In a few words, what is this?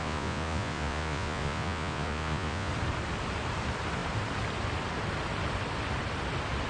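fountain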